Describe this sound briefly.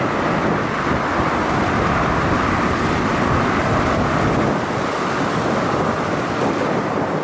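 Steady jet engine noise from a large military transport aircraft.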